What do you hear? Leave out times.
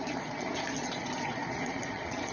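Water running steadily from a bathroom sink's mixer tap.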